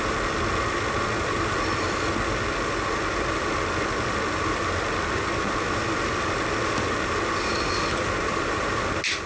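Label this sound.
lighter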